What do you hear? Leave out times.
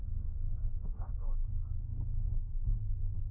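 Volkswagen Polo sedan's engine heard from inside the cabin while driving, its pitch rising and falling with speed and gears.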